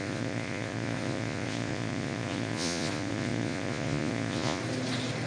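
A steady electrical hum throughout, with a few faint scrapes and rustles of a cardboard-backed heater being handled and slid into a cardboard box.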